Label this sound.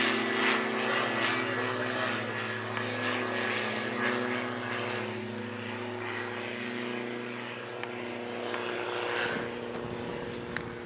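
propeller aircraft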